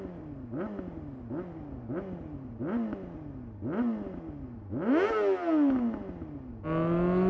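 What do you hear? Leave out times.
2004 Honda CBR600RR inline-four with a LeoVince slip-on muffler and no catalytic converter.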